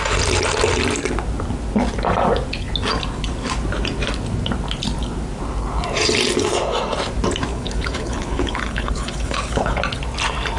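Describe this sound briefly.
Close-miked eating sounds: sips and slurps of egg soup and soft chewing, coming in short scattered bursts.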